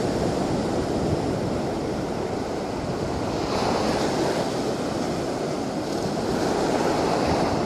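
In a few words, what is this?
ocean waves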